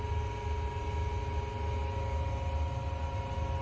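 Steady machinery drone: a low, gently pulsing rumble with a few steady hum tones over it.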